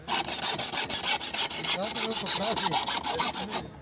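Hacksaw cutting through a black plastic drainage pipe: quick back-and-forth rasping strokes, several a second, pausing briefly at the start and again just before the end.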